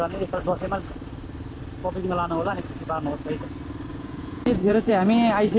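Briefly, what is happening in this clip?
Motorcycle engine running at a steady note while riding in traffic.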